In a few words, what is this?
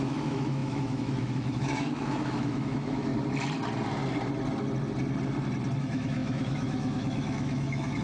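car engine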